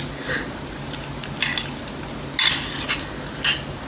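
Close-up eating sounds of someone chewing noodles, with a sharp click of chopsticks against a ceramic bowl about two and a half seconds in and a smaller one near the end, over a steady low hum.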